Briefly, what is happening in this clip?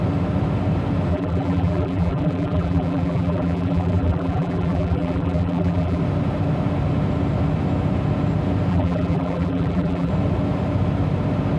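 Scania OmniCity bus engine and drivetrain heard from inside the passenger saloon while the bus drives at a steady pace: a loud, even drone with a few steady whining tones over it.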